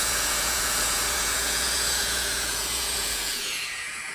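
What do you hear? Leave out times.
Sullair S58 portable diesel air compressor running steadily.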